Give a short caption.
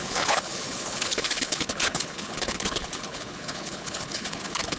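Ground meat for hamburg steak being kneaded by hand in a stainless steel bowl: irregular wet squelches mixed with the crinkle of thin plastic gloves.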